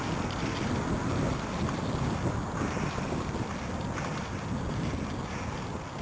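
Wind buffeting the microphone of a moving mountain bike, a steady rushing rumble, mixed with tyres rolling through wet mud and a few light knocks and rattles from the bike.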